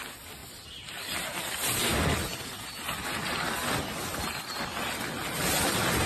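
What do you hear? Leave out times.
Camouflage fabric of a pop-up ground blind rustling and flapping in irregular bursts as it is unfolded and set up.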